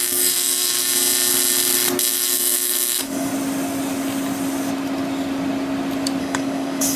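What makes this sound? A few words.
TIG welder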